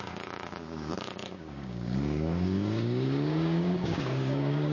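Mitsubishi Lancer Evolution rally car's turbocharged four-cylinder engine, with a few sharp exhaust pops as the driver lifts off through a tight turn. The revs sink low, then the engine accelerates hard with a steadily rising pitch and changes up a gear about four seconds in.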